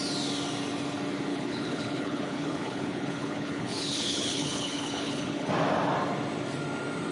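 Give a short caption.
Band-saw log cutter for toilet-paper rolls running with a steady hum. Short hissing bursts come through it several times, the first two falling in pitch.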